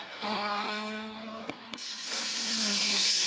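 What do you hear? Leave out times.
Two rally cars at full speed on a tarmac stage, one after the other. Each engine revs hard and its pitch climbs and drops through the gears; the sound swells loudest as each car passes close.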